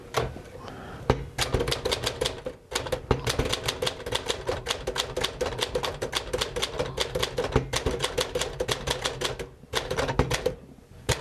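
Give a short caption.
1949 Smith-Corona Clipper manual portable typewriter being typed on: quick runs of typebar strikes against the platen, broken by short pauses.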